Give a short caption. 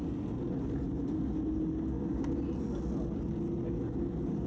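Tram running on its track, heard from inside the cab: a steady low rumble of wheels on rails with a motor hum that edges slowly up in pitch as it gathers speed.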